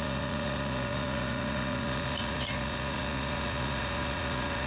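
Bench grinder running with no load: a steady motor hum with no grinding noise. There are two light metallic clinks about two and a half seconds in.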